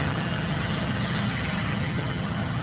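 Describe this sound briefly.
Leslie S5T five-chime air horn on a CSX diesel locomotive blowing.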